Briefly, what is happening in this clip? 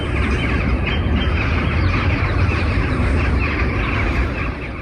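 A large flock of geese calling in flight overhead, many overlapping honks merging into a steady chatter.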